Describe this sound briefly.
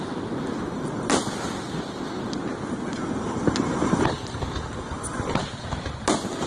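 Aerial firework shells bursting: more than a dozen sharp bangs at uneven gaps, some in quick pairs, over a steady background murmur.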